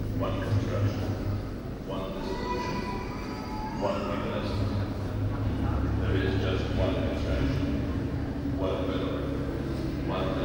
in der kirche, abends - präsentation von khm studenten arbeiten, altitude 08
soundmap nrw: social ambiences/ listen to the people - in & outdoor nearfield recordings
17 July, 14:08